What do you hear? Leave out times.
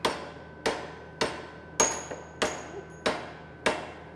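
A big hammer striking a high-carbon steel file welded to mild steel and held in a steel vise.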